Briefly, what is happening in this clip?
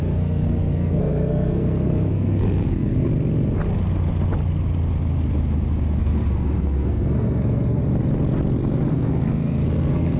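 Yamaha MT-07's parallel-twin engine through an SC Project aftermarket exhaust, riding at steady speed.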